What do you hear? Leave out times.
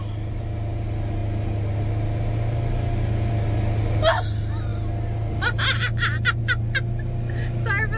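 An off-road vehicle's engine running with a steady low rumble, cutting in just after a moment of silence, with people's voices calling out at times over it.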